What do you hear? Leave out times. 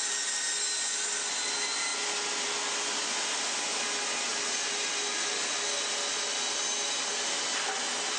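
CNC band saw running, its blade sawing along a curve through a thick wooden chair-leg blank: a loud, steady machine noise with no letup.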